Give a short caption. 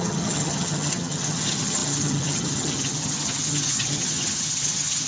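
Heavy rain falling with a steady hiss, broken by four low rumbles of thunder that swell and fade.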